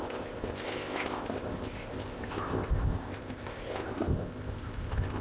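Sea water washing and lapping against shoreline rocks, with wind rumbling on the microphone.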